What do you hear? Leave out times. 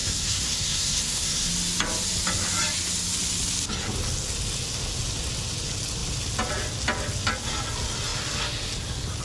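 Corn kernels sizzling in oil on a hot Blackstone flat-top griddle.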